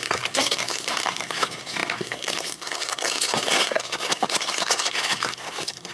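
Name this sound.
packaging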